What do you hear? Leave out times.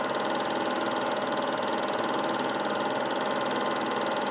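Film projector running: a steady mechanical hum and whirr with several fixed tones, unchanging throughout.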